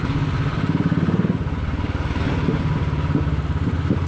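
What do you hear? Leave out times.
Royal Enfield single-cylinder motorcycle running at low speed, its exhaust beating in a steady, even thump.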